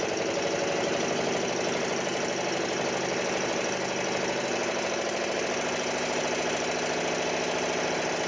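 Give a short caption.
Stuart triple expansion model steam engine running fast on compressed air during running-in: a steady, rapid mechanical clatter with hiss.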